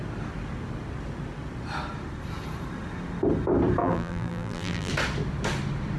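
Homemade cement dumbbells set down on a tiled floor: a few heavy clunks in quick succession about three and a half seconds in, followed by hard breathing after the set.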